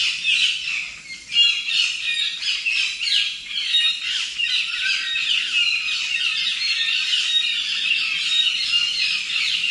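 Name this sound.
birds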